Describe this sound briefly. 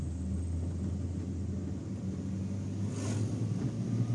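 Car engine and road noise while driving.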